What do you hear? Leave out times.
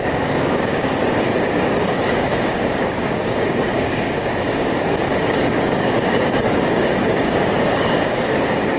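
A motorcycle underway at steady speed: an even rush of wind and road noise over the engine.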